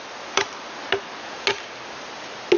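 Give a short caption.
Short axe chopping through the base of a thin wooden pole held upright against a log.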